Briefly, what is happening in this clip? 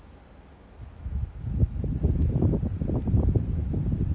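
Road traffic passing on a street.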